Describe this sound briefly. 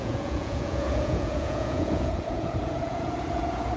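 Athens Metro electric trains pulling away over a steady low rumble.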